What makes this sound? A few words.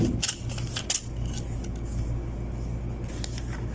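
wrapping paper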